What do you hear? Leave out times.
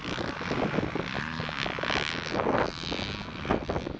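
Motocross bikes' engines running on a dirt track, the engine note rising and falling as the riders rev through the gears.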